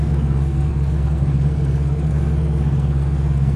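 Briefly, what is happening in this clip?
Twin-turbocharged LS V8 engine idling, a loud, steady low-pitched running sound with no revving.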